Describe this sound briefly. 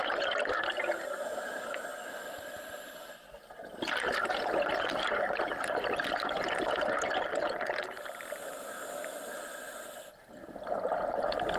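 Scuba diver breathing through a regulator underwater.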